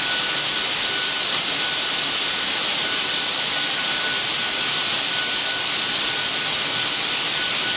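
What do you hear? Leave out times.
Steady factory machinery noise: an even rushing hiss with a constant high whine running over it, unchanging throughout.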